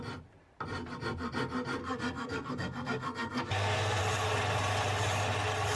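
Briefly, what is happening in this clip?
A hand rasp scraping in quick, repeated strokes across a wooden handle blank clamped in a vise, with two short pauses.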